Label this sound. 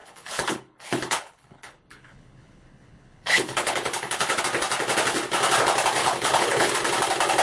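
air gun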